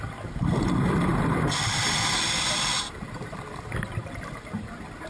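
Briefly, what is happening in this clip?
A scuba diver breathing underwater through a regulator.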